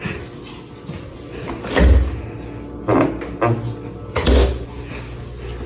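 Small refrigerator door being opened and shut: two dull thuds, about one and a half seconds in and again about two and a half seconds later, with faint small clicks between.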